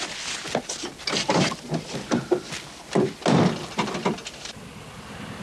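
A man's ragged gasps and short groans of pain, at uneven intervals, the loudest a pair past the middle. They stop about four and a half seconds in.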